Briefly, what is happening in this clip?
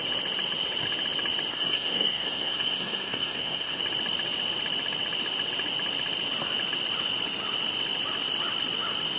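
Steady evening insect chorus, an unbroken high trilling.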